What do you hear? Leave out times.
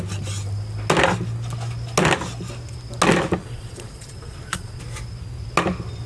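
Steel meat cleaver chopping raw chicken through bone on a wooden chopping board.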